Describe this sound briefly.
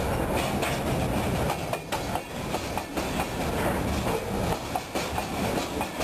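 A freight train of covered hopper cars rolling past close by: a steady loud rumble of steel wheels on rail, with rapid clicking over the rail joints and short squeals now and then.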